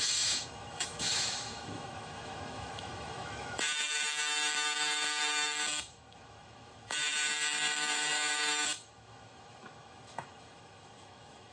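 AC TIG welding arc on 3 mm aluminium, buzzing steadily in two tack welds of about two seconds each, with a short pause between them. Two short noisy bursts come first.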